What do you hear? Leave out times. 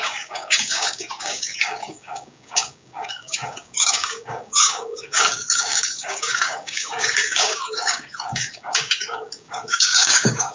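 Close-miked chewing of caramel-coated popcorn.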